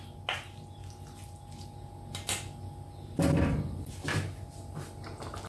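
Kitchen utensil clatter: a spatula stirring in a cooking pan and being set down on a plate, a few light clicks and one louder thump about three and a half seconds in, over a faint steady hum.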